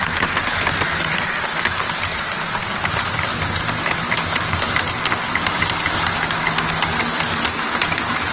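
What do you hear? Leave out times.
HO scale model train running on KATO Unitrack.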